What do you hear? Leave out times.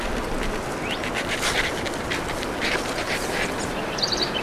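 Wild birds calling.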